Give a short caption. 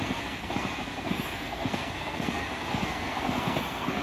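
Electric passenger trains passing on the line below, with wheels rumbling and clattering on the rails.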